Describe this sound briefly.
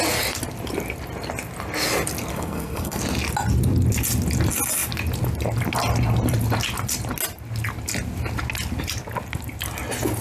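Close-miked eating of spaghetti: wet chewing, slurping and lip smacks, in many short irregular bursts.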